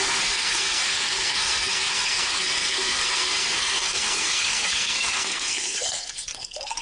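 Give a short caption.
Water running in a steady rush.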